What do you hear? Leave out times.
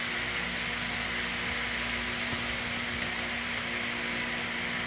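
Freight cars of a model train rolling along the track: a steady rolling hiss with a constant low hum underneath.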